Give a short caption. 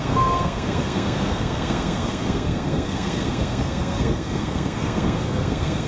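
Sea surf washing and breaking over a rocky shoreline, with wind buffeting the microphone.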